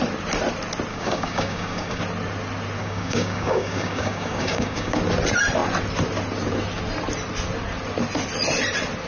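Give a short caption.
Packing tape on a cardboard box being slit and scraped open with a small metal tool, with scratching, rustling and sharp clicks of cardboard being handled.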